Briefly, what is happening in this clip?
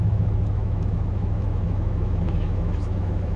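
Chevrolet Silverado plow truck driving, a steady low drone of engine and road rumble.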